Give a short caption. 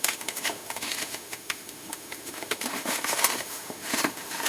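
Scattered light clicks and taps of makeup and brushes being handled.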